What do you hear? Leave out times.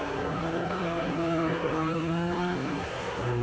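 Two-stroke engine of a 1970s 400cc PPT mini off-road tank running steadily.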